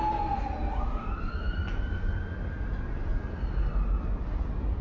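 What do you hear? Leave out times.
Emergency-vehicle siren wailing: one long falling sweep.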